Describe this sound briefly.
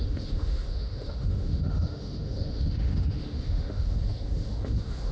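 Outdoor background noise: a low rumble with a faint steady hum, and scattered light clicks of footsteps on pavement at an uneven pace.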